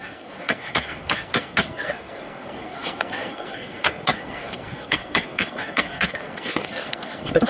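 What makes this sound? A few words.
hammer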